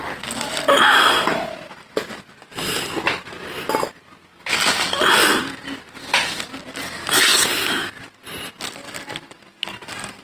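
Woven plastic sack rustling and crinkling in irregular bursts as a kitten scrambles and pounces on it, with a few louder crackles among quieter rustling.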